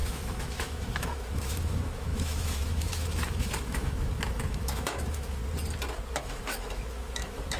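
Honey bees buzzing steadily around a hive, with scattered sharp clicks and scrapes of metal being worked against the hive's metal lid.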